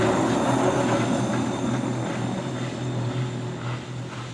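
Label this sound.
train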